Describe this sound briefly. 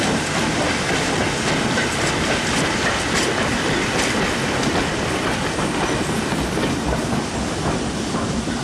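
A goods train of four-wheeled vans and a brake van rolling slowly past, wheels clicking and clanking over the rail joints.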